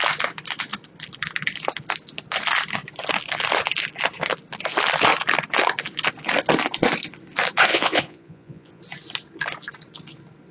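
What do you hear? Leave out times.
Foil trading-card pack wrapper being torn open and crinkled by hand in irregular bursts.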